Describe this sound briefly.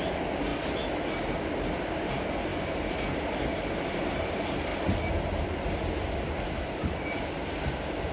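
A-train subway car running at speed through the tunnel, heard from inside the car.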